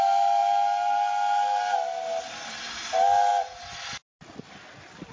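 Steam whistle blowing a long, steady blast with a hiss of steam. Its pitch dips slightly near the end of the blast, and a short second blast follows. The sound cuts off suddenly about four seconds in.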